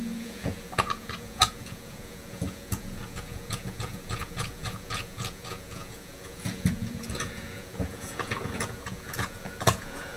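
Small hand screwdriver backing screws out of an MSI MAG360R AIO pump head, with irregular light clicks and taps of metal and plastic as the block is handled.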